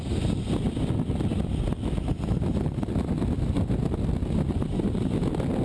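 Loud wind buffeting the camera microphone during a fast wire-guided drop, a dense low rumble with no pauses.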